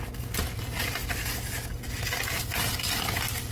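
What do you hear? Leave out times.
A taped-up package being opened by hand: crinkling, rustling and tearing of packing tape and wrapping, with irregular sharp clicks.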